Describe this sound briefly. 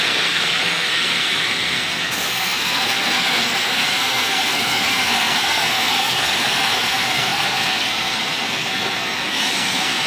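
Sawmill band saw ripping lengthwise through a merbau log: a loud, steady hiss of the blade in the wood over a steady whine from the machine.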